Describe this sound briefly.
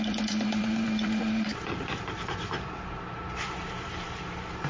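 Knife chopping a thin egg crepe into strips on a plastic cutting board.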